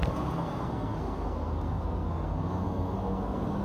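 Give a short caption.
Hong Kong double-decker electric tram running along its track, heard from the upper deck.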